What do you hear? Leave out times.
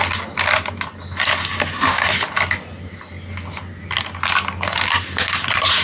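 Clear plastic packaging bags crinkling and rustling as USB cables are handled and unwrapped.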